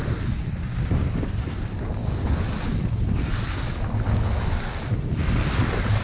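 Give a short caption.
Wind noise buffeting the camera microphone while skiing fast, with the rhythmic scrape of ski edges biting into groomed snow on short linked turns.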